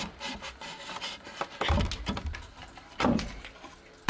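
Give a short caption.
Hammer blows on wood, struck over and over: a few scattered knocks.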